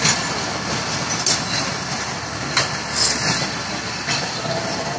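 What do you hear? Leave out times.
Rupsha Express passenger coaches rolling slowly past: a steady low rumble with a few sharp clicks.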